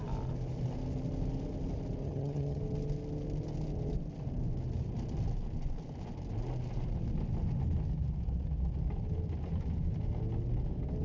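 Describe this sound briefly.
Mazda MX-5 Miata RF's four-cylinder engine heard from inside the cabin, its revs climbing and dropping again and again as the car is driven through bends on a wet road.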